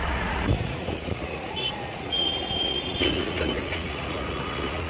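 Road traffic on a town street: motorbikes and other vehicles passing in a steady rumble, with a short high beep and then a longer high tone, like a horn, around the middle.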